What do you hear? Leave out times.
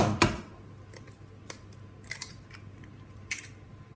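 Eggs being cracked into a metal muffin tin.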